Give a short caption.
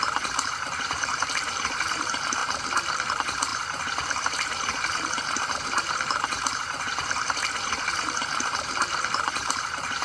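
Aquarium sponge filter bubbling steadily, with air bubbles rising up its lift tube and breaking at the water surface in a constant fizzy, crackling trickle.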